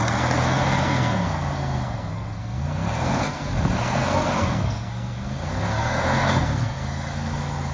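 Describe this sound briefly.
Ram 1500 pickup's engine working hard to pull the truck through deep mud with its wheels spinning.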